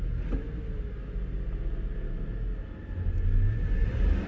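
1995 Lincoln Town Car's 4.6-litre V8 idling, heard from inside the cabin, swelling briefly about three seconds in. It is running with a misfire, which the owner thinks probably just needs spark plugs and wires.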